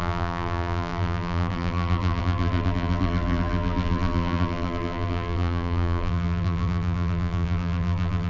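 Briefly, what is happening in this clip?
Schlüter Super 1250 VL tractor's six-cylinder diesel running steadily while it drives the vacuum pump of a slurry tanker filling through its suction hose.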